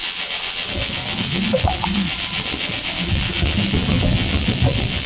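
Stovetop pressure cooker whistling: steam venting past its weighted whistle valve in a steady, fluttering hiss, the sign that it has come up to full pressure.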